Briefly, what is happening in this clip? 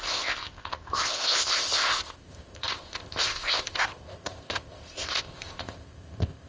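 Hands raking and rubbing through a basin of dry, crumbled grey grit and powder, giving irregular gritty crunching and scraping strokes.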